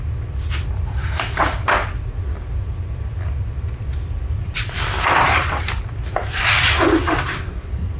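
Pages of a paperback picture book being turned and handled: a few short paper rustles with a sharp tap about two seconds in, then longer rustles about halfway through and again past the middle, over a low steady hum.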